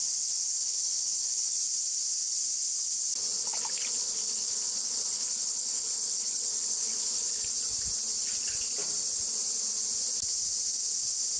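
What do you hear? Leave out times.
Loud, steady chorus of insects, a continuous high-pitched chirring that never breaks, with a few faint knocks underneath.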